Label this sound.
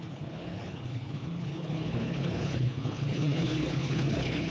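motor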